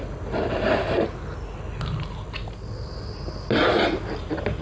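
Close-up mukbang eating sounds: a child chewing a mouthful of omelette and rice, with a sharp click about three and a half seconds in.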